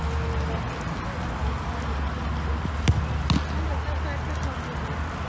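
Two sharp thumps of a football being struck, about half a second apart, the first louder, over a low steady hum.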